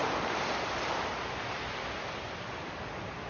淡水區崁頂里, New Taipei City - the waves
at the seaside, Sound waves
Zoom H2n MS+XY + H6 XY
New Taipei City, Taiwan, 5 April 2016